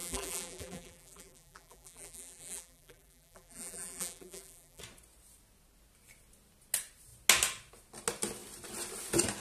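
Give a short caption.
Cardboard box being handled and turned by hand: slow rubbing and sliding of cardboard.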